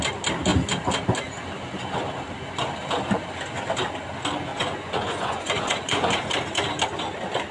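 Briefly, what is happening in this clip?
Doosan DX340LCV excavator's diesel engine running under load as its steel bucket digs and scrapes through loose broken rock, with rapid clattering and knocking of stones against the bucket.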